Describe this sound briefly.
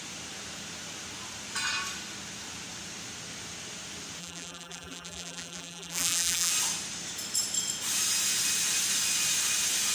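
Steady workshop hum.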